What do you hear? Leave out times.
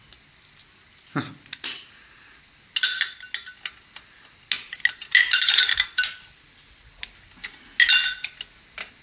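Intermittent metallic clicks, clinks and scrapes of a small wrench and feeler gauge working the rocker-arm valve adjuster on a Bajaj Boxer 150's cylinder head, as the valve clearance is set.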